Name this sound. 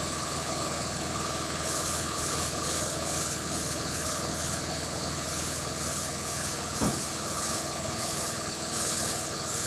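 air compressor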